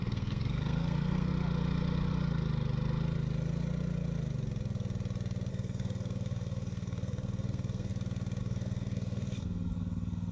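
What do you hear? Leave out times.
Small petrol engine of a portable water pump running, drawing water through its suction hose to drain a rock pool.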